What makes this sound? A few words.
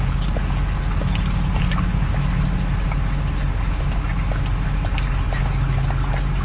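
puppy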